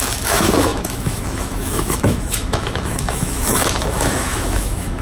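Plastic packaging rustling as a wrapped package is handled over an open cardboard box: a few short swishes and one sharp knock a little over two seconds in.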